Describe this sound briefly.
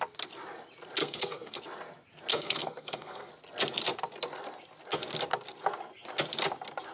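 Hand-lever cashew shell cutting machine at work.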